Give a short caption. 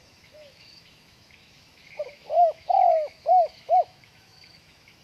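Spotted dove (tekukur) cooing in its stuttering 'gagap' style: four phrases, each a quick run of short notes.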